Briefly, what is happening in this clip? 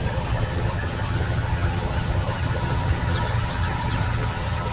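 Steady high chirring of crickets and other insects.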